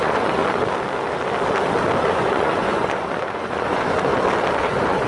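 Steady wind rushing over the microphone of a moving motorcycle, with the motorcycle's engine running underneath.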